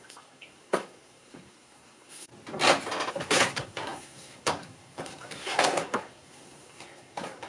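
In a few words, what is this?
water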